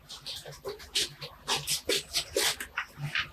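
A bonsai pot set down on a workbench with a loud thump, followed by about half a dozen short scrapes and knocks as the pot is shifted and turned on its stand.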